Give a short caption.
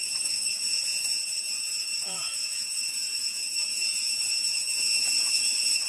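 Cicadas droning.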